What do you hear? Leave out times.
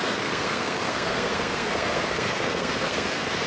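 Heavy ocean surf breaking and churning on a rocky shore: a loud, steady rushing of white water.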